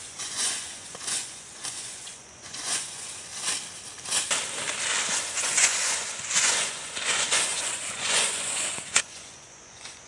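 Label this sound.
leaf sweeping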